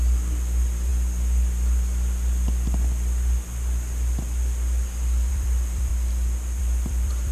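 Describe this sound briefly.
A steady low hum that dips briefly a few times, with a few faint ticks over it.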